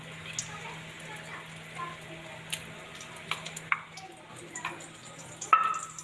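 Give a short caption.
Egg-and-besan kofta batter frying in hot oil in a kadai.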